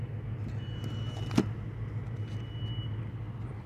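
Steady low hum of an idling car engine, with a faint thin high whine coming and going.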